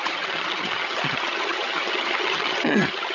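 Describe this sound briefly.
Shallow forest creek flowing steadily over rocks.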